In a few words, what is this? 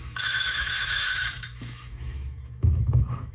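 rhinestones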